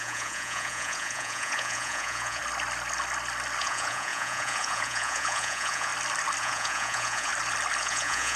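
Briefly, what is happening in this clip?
Waterfall: a steady rush of falling water.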